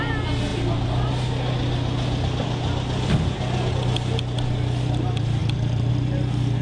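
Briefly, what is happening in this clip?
A steady low hum, like a running motor.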